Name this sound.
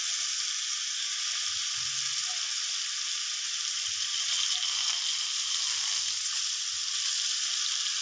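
frying food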